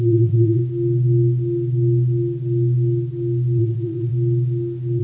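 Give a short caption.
A meditation gong's long ringing decay: a low, steady hum with a higher overtone, wavering in a slow, even pulse and fading gradually. It is rung to close the meditation part of the session.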